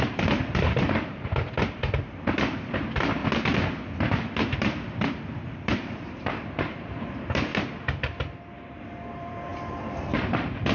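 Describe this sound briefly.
Fireworks display.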